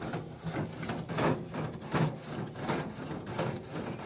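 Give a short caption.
A faint sizzling hiss.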